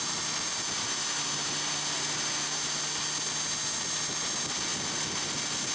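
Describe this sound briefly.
BMW 1 Series M Coupé's twin-turbo straight-six running on a chassis dyno.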